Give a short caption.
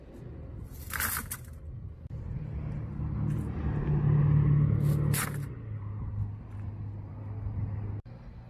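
Dry mesquite pods rustling and crackling as they are handled, dropped into a plastic bucket and picked from the tree.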